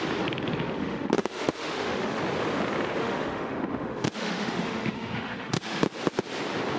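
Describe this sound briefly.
Professional aerial fireworks display: shells bursting in quick succession, a rapid run of sharp bangs over a continuous crackle, with a few short lulls.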